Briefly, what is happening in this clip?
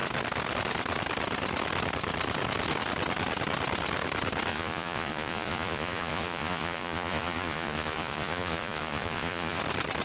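Heavy-duty impact wrench hammering continuously on the nut of a puller bracket, working against the heavy load of a power cell stuck in a rock breaker's frame.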